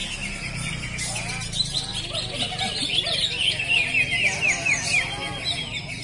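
Several caged greater green leafbirds (cucak hijau) singing together in contest, a dense, unbroken stream of quick high chirps and trills.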